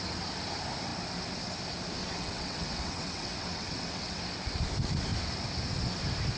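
Steady high-pitched insect chorus in a quiet dawn. About four and a half seconds in, a short run of low thumps and rumble comes in and dies away over the next two seconds.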